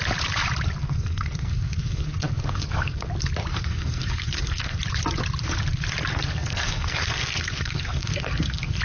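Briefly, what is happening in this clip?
Hands scooping stinging catfish out of shallow muddy water into a metal bowl: wet mud squelching and many small splashes and slaps as the fish thrash in the water.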